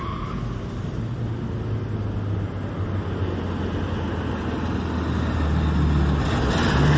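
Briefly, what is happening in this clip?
A car's engine running and passing by, in two clips.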